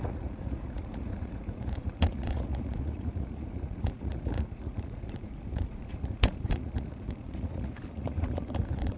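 Wind rumbling on a helmet camera's microphone as a fixed-gear bicycle rolls over brick paving, with scattered sharp rattles and knocks, the loudest about two and six seconds in.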